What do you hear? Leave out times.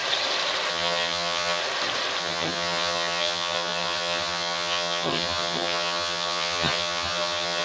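Chicken pieces sizzling in hot oil in a steel pot: a steady frying hiss with a few light knocks.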